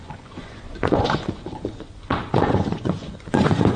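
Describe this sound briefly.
Irregular knocks and clatter of broken brick and concrete rubble being handled and stepped on, with a few louder clacks among quieter ones.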